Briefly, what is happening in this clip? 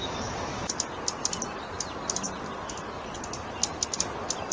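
Hummingbird chip calls.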